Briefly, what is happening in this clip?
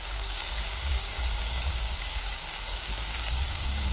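Wind rumbling on the microphone in gusts that come and go, over a steady rushing hiss.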